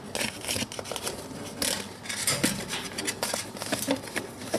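Crinkling and crackling of aluminium-foil-faced oven insulation handled while its twisted wire ties are undone, in irregular crackles and rustles.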